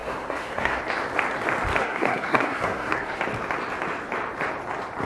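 Audience applauding: a crowd's clapping that starts at once and dies away near the end.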